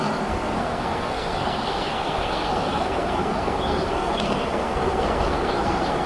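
An LNER B1 4-6-0 steam locomotive approaching at speed from a distance, a low rumble slowly growing louder, with small birds chirping faintly a few times.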